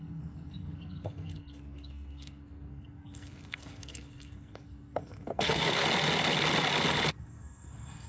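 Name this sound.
food processor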